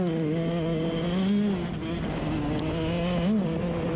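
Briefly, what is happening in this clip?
Dirt bike engine heard from the rider's helmet camera, its pitch rising and falling again and again as the throttle opens and closes and gears change, over a constant noisy rush.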